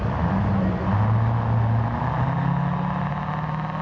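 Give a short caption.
Diesel pickup engine at full throttle pulling a weight-transfer sled.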